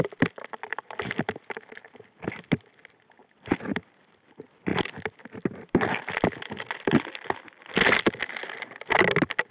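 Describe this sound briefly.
Rocks and gravel clattering against the steel nozzle of an M625 HD P gold hand dredge as it sucks up river gravel, heard underwater.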